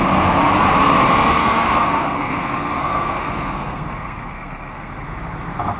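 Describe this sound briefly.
Nissan Patrol 4x4 engines revving hard under load as one Patrol tows another through mud on a strap.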